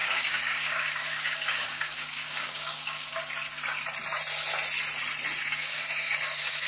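Chicken pakoras sizzling in hot oil in a frying pan: a steady hiss that gets a little louder about halfway through.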